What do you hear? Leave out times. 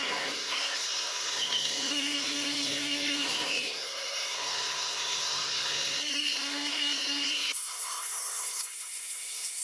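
Electric grinder fitted with a wire wheel, stripping surface rust and bare-metal paint spots from a steel fender panel. The motor whines, and its pitch dips each time the wheel is pressed onto the metal, over a scratchy rasp.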